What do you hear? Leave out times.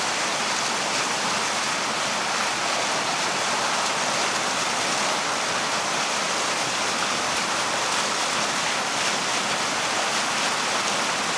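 Iwatani-Primus P-153 gas canister stove burning with a steady hiss under a pot of water that is close to the boil.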